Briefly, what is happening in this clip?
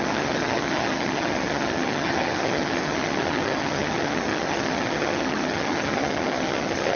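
A shallow mountain river running over rocks and cobbles in a riffle: a steady rush of water.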